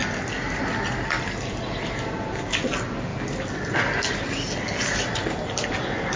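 Two people eating rice and curry with their hands: wet chewing and lip-smacking, with irregular sharp smacks about once a second.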